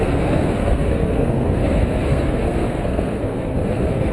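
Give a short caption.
Wind rushing over the microphone of a paraglider's harness-mounted camera in flight: a loud, steady, low rumble.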